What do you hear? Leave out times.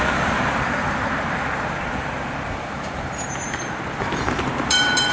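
Melbourne A-class tram passing on street track with road traffic: a steady rumble of wheels on rail and tyres on the road.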